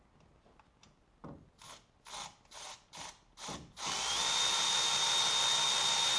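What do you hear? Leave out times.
Cordless electric ratchet with a 13 mm socket backing out a thermostat housing bolt on a 5.7 Hemi V8. It gives about five short trigger pulses.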